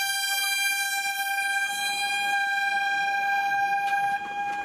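Race starting horn: a hand-held air horn blown in one long, steady blast on a single high note, signalling the start of a road race.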